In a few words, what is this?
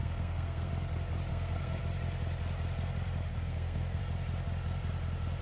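car engine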